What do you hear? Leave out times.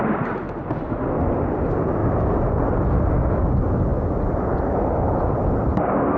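Attack helicopter firing rockets.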